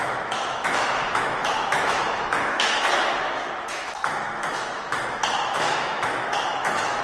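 Table tennis rally: the plastic ball clicking off the rackets and bouncing on the table in a steady rhythm of about three hits a second.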